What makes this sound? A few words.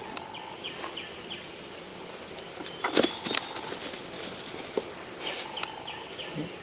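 birds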